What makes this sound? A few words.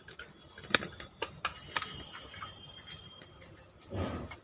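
paint tin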